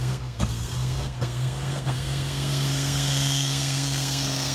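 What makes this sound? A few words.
tractor engine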